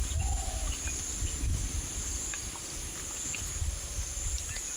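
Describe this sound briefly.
Irregular sharp clicks of parakeets cracking and picking sunflower seeds with their beaks, over a steady high drone of insects.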